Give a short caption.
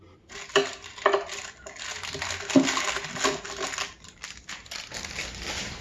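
Hands working inside an open wooden drawer of a bathroom vanity cabinet while fitting a drawer pull.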